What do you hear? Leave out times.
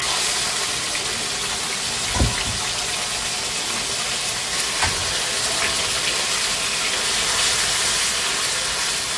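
Pork pieces sizzling as they brown in hot oil in a stainless steel frying pan.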